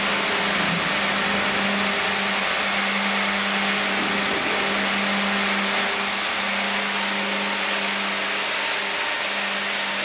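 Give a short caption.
Fimaksan Fi.120 tandem band saw cutting a log carried on its Fi.130 hydraulic carriage: a steady machine hum under the hiss of the blades through wood.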